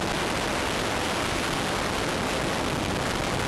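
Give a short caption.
Racing kart engine running hard at race speed, recorded onboard at a loud, constant level with wind buffeting the microphone.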